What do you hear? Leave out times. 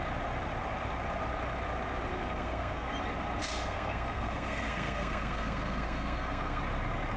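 Diesel engine of a 1995 Volvo ACL64B tri-axle dump truck running at a steady idle.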